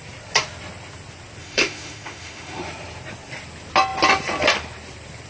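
Metal kitchenware clinking: two single sharp clinks, then a quick cluster of clatters about four seconds in, one ringing briefly, as the aluminium pot lid is set down.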